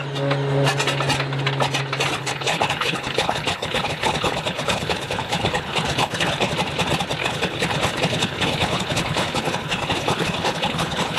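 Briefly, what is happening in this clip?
Stinson L-1's Lycoming R-680 nine-cylinder radial being started: a click.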